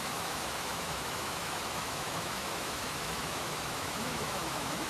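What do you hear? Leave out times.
Steady rushing of a small waterfall pouring into a rocky pool.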